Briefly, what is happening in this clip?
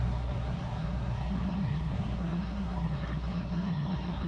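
Hitachi EX120 long-arm excavator's diesel engine running steadily while the arm and bucket work.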